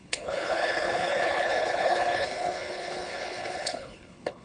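Handheld heat gun switched on with a click, its fan spinning up with a faint rising whine and then running steadily for about three and a half seconds before stopping, as it shrinks heat-shrink tubing over soldered XT30 connector wires. A few small handling clicks follow near the end.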